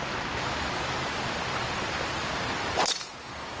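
A golf driver striking a ball off the tee: one sharp crack about three seconds in, over a steady background hiss.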